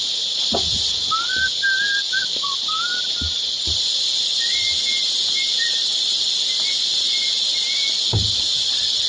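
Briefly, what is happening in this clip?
Steady, high-pitched chorus of insects.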